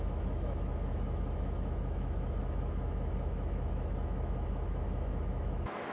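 R100-class diesel-electric locomotive idling at a standstill, a steady low engine rumble. Near the end the rumble cuts off abruptly and a brief broad hiss takes its place.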